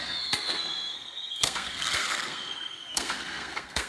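Aerial fireworks shells bursting overhead: four sharp bangs about a second apart, with several high whistles slowly falling in pitch between them.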